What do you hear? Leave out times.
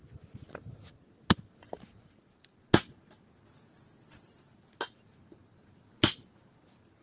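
Hatchet chopping dry branches into short sticks on a wooden chopping block.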